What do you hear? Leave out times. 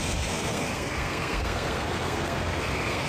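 Steady wind blowing across the microphone, mixed with the wash of small surf on the beach.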